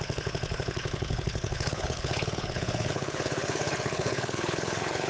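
Small single-cylinder engine of a Dixon Terra mini bike running under way, with a fast, even train of firing pulses that climbs in pitch near the end as it picks up revs.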